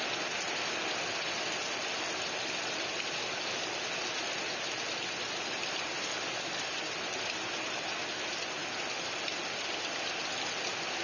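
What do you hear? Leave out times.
Heavy rain falling steadily, a dense even hiss with no thunder claps.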